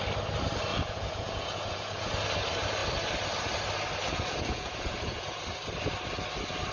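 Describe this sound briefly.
Agco Allis 9785 tractor's diesel engine running steadily under load with a low, even hum.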